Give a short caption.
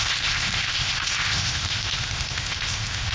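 Spinach adai batter sizzling on a hot oiled pan over a wood fire.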